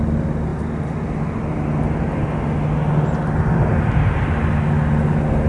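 A distant engine drone: a steady low hum under a rushing noise that slowly grows louder through the second half.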